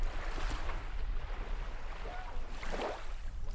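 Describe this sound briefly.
Wind buffeting the microphone with a steady low rumble, over small waves washing onto a sandy shore.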